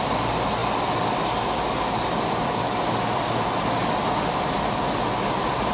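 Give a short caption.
Industrial machinery running with a steady, even rumble and hiss, a faint hum tone riding on top and a few brief clicks.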